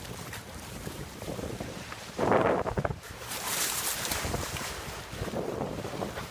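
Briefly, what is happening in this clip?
Wind buffeting the phone's microphone over water rushing past the hull of a moving boat.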